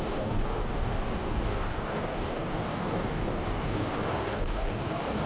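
HAL Dhruv twin-engine helicopter flying low and passing overhead: steady rotor and turbine noise with a rapid low beat from the blades.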